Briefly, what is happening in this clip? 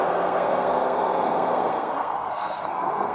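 Radio-controlled 6x6 truck running under load as it pulls a gravel-loaded dump semi-trailer.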